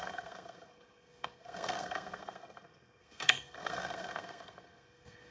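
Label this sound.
motorcycle chain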